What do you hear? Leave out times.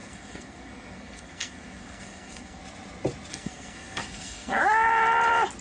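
A short, high, voice-like note: a brief upward glide.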